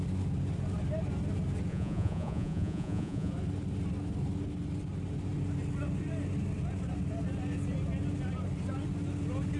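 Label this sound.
race car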